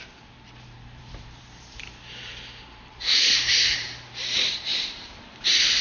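Loud breathy snorts, several in quick succession from about halfway in, over a faint low hum.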